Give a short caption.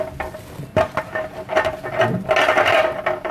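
Shredded vegetarian meat tipped from a metal container into a glass bowl: an irregular light patter of pieces landing.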